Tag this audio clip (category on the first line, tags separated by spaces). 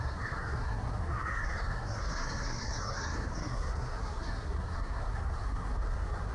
Soundscapes > Nature
alice-holt-forest field-recording natural-soundscape phenological-recording raspberry-pi soundscape